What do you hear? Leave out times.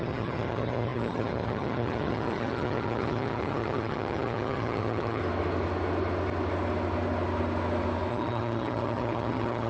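New Mexico Rail Runner Express passenger train rolling past.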